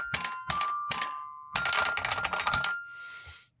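Fisher-Price alligator toy xylophone played with its key buttons, which strike the metal plates like an old toy piano: four single chiming notes, then a quick flurry of repeated strikes for about a second that rings on briefly and fades.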